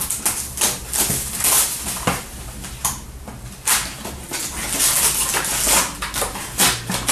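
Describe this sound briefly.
Hands handling a cardboard trading-card hobby box and tearing open card pack wrappers: a string of sharp crinkles and clicks.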